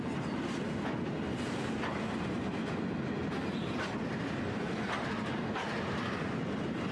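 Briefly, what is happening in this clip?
Empty VHAF grain hopper wagons rolling past on steel wheels: a steady rumble and rattle, with irregular clicks as the wheels pass over rail joints.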